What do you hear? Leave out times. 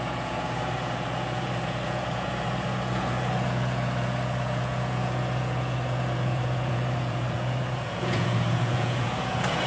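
Kubota tractor's diesel engine running steadily at a constant speed while pulling a tine cultivator through soil.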